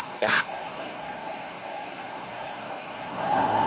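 Steady electrical hum on the aircraft's headset intercom audio, made of several faint even tones. About three seconds in, a soft rush of noise rises under it.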